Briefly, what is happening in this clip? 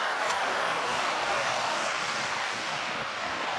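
Highway traffic passing at speed.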